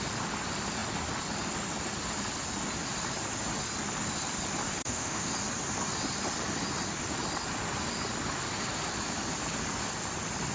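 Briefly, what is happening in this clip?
Cicadas droning in a steady, high-pitched summer chorus.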